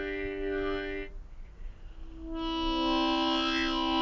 Vermont St, Oakland, CA, USA - Basement Frog Harmonica
Used a Tascam DR40 and played a harmonica as I imagine a frog would
10 October 2018, 14:24